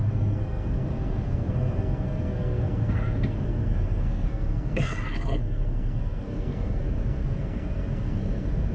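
Van driving at highway speed, about 120 km/h, while towing an empty trailer: a steady low rumble of engine and road noise heard inside the cab. A brief noisy burst cuts in about four and a half seconds in.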